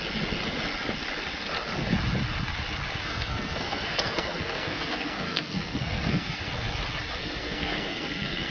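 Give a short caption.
Wind buffeting the microphone of a camera riding on a mountain bike, with knobby tyres rolling over a dry dirt trail and the bike rattling over bumps. A few louder thumps from hits.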